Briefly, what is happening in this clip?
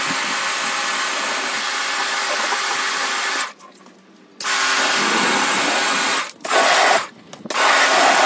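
Kärcher electric pressure washer running, its motor humming under the hiss of the water jet striking the ground.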